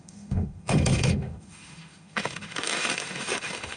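A few sharp metallic knocks as a metal coffee scoop is tapped against the stainless steel pot while ground coffee is dumped in, followed from about two and a half seconds in by the crinkling of a plastic zip-top bag of coffee being handled.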